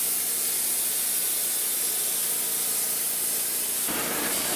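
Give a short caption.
Wood-Mizer LT35 portable band sawmill running: its engine drives the band blade as it saws lengthwise through a white pine log, a steady mechanical run with a hissing cut. The sound changes abruptly a few times.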